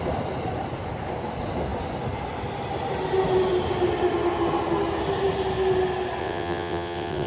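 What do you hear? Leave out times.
JR East electric commuter train at the platform.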